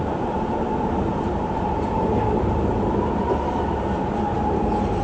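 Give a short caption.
Singapore MRT train heard from inside the carriage.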